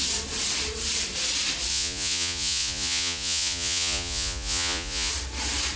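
Long-handled scrub brush scrubbing a wet, soapy tiled floor in quick back-and-forth strokes, about two a second, with a brief break near the end before the strokes start again.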